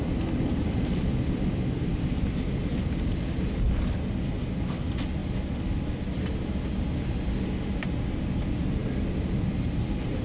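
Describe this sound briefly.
Steady low rumble inside an Airbus A321's cabin as the jet taxis on idling engines.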